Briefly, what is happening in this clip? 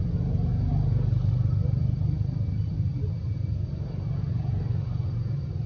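A loud, steady low rumble with a faint, thin, high steady tone above it.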